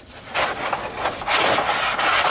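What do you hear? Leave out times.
Wood being sawn by hand.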